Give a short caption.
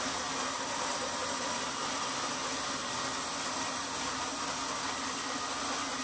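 Band sawmill running and its blade cutting lengthwise through a large log.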